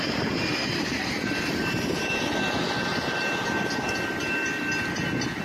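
Distant low rumble of an approaching CSX diesel freight train. A steady high tone joins about a second in, and faint rapid ticking is heard near the end.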